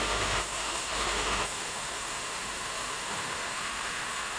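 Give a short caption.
Sawmill band saw running and cutting timber as a squared cant is fed through the vertical blade: steady machine noise that switches abruptly several times between louder stretches with a deep hum and lighter, quieter stretches.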